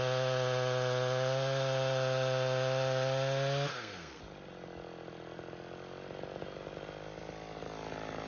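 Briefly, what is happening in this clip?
Ported Homelite Super XL Auto two-stroke chainsaw cutting a log at full throttle.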